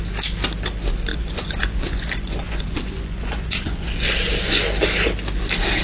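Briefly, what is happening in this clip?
Close-miked biting and chewing of hot and spicy fried chicken wings: many short, wet crunching and smacking mouth sounds with sharp clicks, over a steady low electrical hum.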